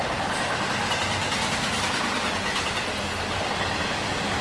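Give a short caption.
Double-stack intermodal container train rolling past.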